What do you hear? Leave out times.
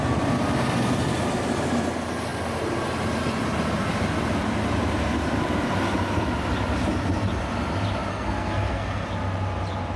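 A locomotive-hauled passenger train, Mk4 coaches with Class 67 diesel 67010 at the rear, running past close by, its wheels clattering over the rail joints and pointwork.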